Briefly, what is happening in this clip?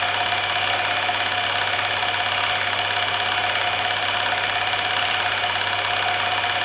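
A small machine running steadily.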